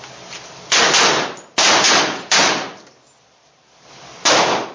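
.45 ACP pistol shots from an HK45 Compact fired at an indoor range: a fast string of shots starting about half a second in, then one more shot about four seconds in, each ringing off in the range's booth.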